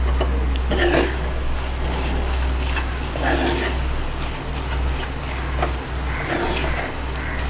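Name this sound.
stirring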